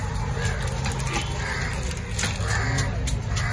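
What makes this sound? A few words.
crow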